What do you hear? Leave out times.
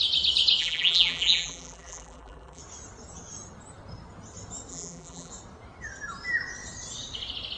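Outdoor ambience of wild animal calls.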